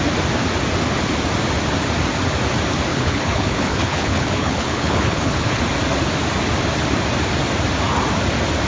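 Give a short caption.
River rapids: whitewater rushing steadily over and between rocks.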